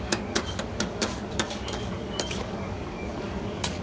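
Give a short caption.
Metal spatula scraping and clinking on a large flat metal griddle as chunks of meat are stirred and turned.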